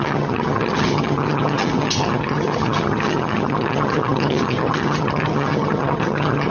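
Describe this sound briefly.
Pot of jackfruit pieces in coconut milk boiling, with a steady bubbling crackle.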